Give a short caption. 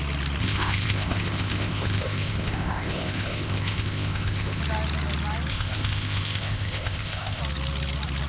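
North American Harvard's Pratt & Whitney R-1340 Wasp radial engine running at low power with the propeller turning, as the aircraft taxis.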